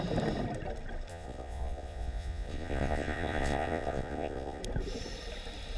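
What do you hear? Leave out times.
A scuba diver breathing through a regulator underwater.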